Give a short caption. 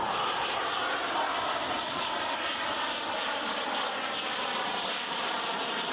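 Jet noise of a JAS 39 Gripen fighter flying a display pass, a loud continuous rush with bands that sweep down and back up in pitch as it passes.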